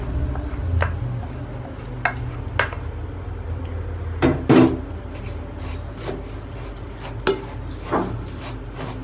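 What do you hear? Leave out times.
Wooden spoon stirring uncooked long-grain rice and butter-fried onion in an aluminium pot.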